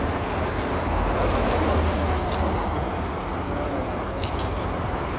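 City street ambience: a steady low rumble of traffic noise, swelling slightly one to two seconds in, with a few faint clicks.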